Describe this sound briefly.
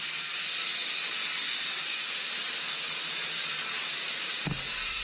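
A power tool cutting aluminium plate: a loud, steady, high-pitched noise that starts abruptly.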